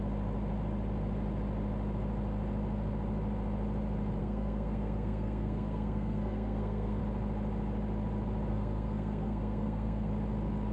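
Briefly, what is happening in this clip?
Tractor engine running at steady revs close by.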